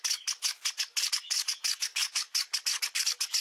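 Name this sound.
Java sparrow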